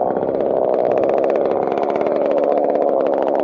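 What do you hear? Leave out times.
Chainsaw engine running steadily at constant speed.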